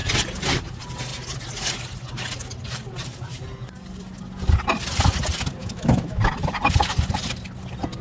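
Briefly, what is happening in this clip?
Kitchen work on a wooden cutting board: soft scraping as egg salad is spread on bread slices with a wooden spoon.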